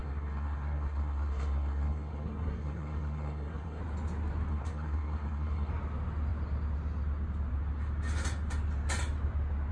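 Steady low rumble of road traffic and vehicle engines, with two brief clicks about a second apart near the end.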